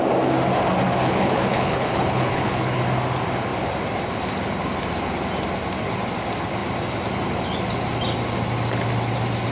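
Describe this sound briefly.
A motor vehicle passing by.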